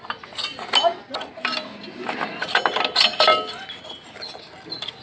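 Metal clinks, clicks and knocks as a rear drum brake shoe and its springs are worked off the backing plate by hand, with a cluster of louder, briefly ringing clanks in the middle.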